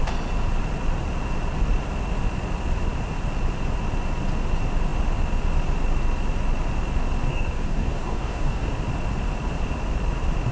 International Criminal Tribunal for the Former Yugoslavia Den Haag, Netherlands - ICTY Ambience
Ambience of a corridor and one of the courtrooms at the ICTY, Den Haag